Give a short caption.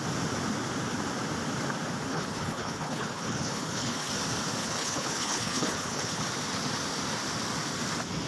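Loud, steady rush of fast-flowing river water tumbling and foaming over rocks.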